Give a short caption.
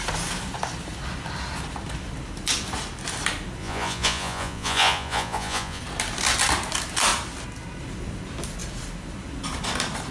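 Handling noises: scattered light plastic clicks and taps as an RC receiver and its servo leads are handled and fitted into a foam plane fuselage, with a quicker run of sharper clicks in the later part.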